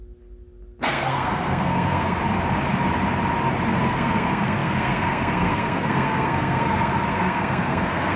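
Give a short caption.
10-tonne overhead bridge crane running with no load, its electric hoist trolley travelling along the girder.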